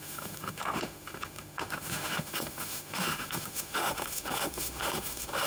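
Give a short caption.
Plastic air filter housing being fitted onto a pocket bike's carburettor and screwed down with a small socket driver: scattered light clicks, scrapes and rattles of plastic and metal.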